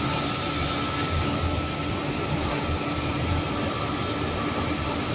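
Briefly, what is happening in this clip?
Automatic train wash plant running: spinning brushes and water spray scrub the side of a passenger coach, a steady wash of noise.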